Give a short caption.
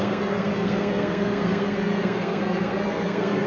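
A steady mechanical hum with an even low drone and a constant hiss underneath.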